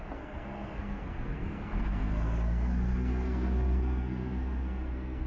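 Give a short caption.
A car passing close by with its engine running.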